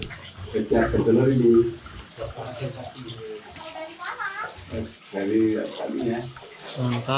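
People talking indistinctly in several short stretches.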